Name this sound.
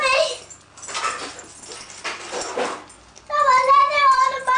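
voice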